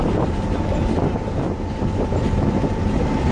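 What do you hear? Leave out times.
Inside a moving Optare Solo bus: steady running noise with a constant whine from the engine's cooling fan.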